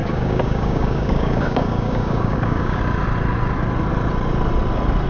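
Honda Grazia 125 scooter's single-cylinder engine running as it rides slowly over bumpy grass, with a dense, steady low rumble and one sharp click about one and a half seconds in.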